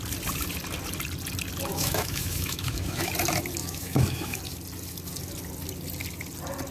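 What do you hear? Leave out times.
Water trickling and dripping from a burst 3/4-inch CPVC water pipe as the broken joint is handled, with a few sharp knocks.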